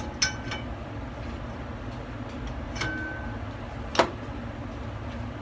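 Clicks and metallic clinks at a tabletop gas stove as the burner under the pot of water is lit: three quick clinks with a short ring just after the start, a ringing click about three seconds in, and a sharper, louder click just after four seconds.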